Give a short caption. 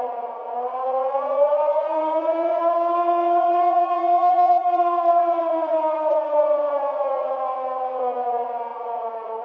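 A loud siren wailing.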